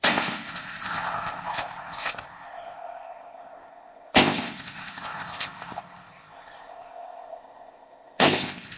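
Three shots from a .458 Lott big-bore bolt-action rifle, about four seconds apart, each trailing off with a long echo. Between shots come a few sharp clicks as the bolt is cycled.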